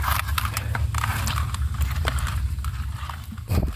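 A hand rummaging in a plastic bucket of live eels and shallow water: wet slithering, scrapes and knocks against the bucket, with a louder thump near the end, over a steady low rumble.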